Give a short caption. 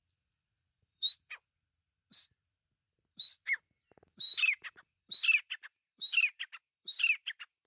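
Grey francolin (desi teetar) calling.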